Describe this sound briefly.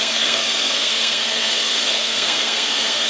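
Brother Speedio CNC machining center spindle spinning a small ball end mill at 27,000 rpm while milling a metal workpiece: a steady high-speed whine and cutting hiss.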